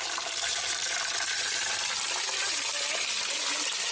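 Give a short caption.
Water running steadily into a cooking pot full of freshwater mussels, filling it until the shells are covered.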